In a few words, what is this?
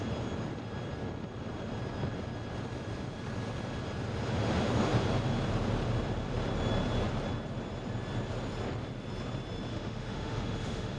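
tugboat engine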